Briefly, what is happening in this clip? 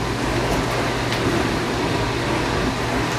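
Dishwasher running with a steady hum.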